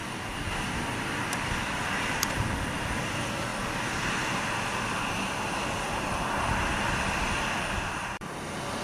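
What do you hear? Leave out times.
Airbus A321neo's Pratt & Whitney PW1100G geared turbofans running at taxi power as the airliner taxis: a steady engine noise with several steady high tones.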